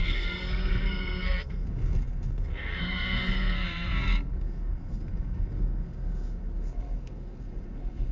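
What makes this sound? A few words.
baby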